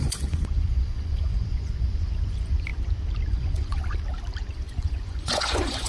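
A hooked rohu splashing and thrashing at the water's surface near the end, as the rod bends and pulls it up. Under it, a steady low rumble of wind on the microphone.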